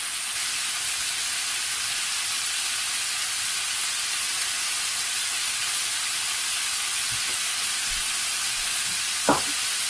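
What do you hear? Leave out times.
Diced potatoes and carrots frying in a large roasting pan on the hob, a steady sizzle throughout.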